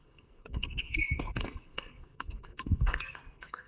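Scattered light knocks and clicks of tennis play on a court, with a brief high squeak about a second in.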